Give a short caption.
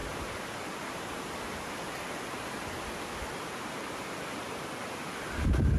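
Steady rushing of river rapids on the Sarapiquí River below.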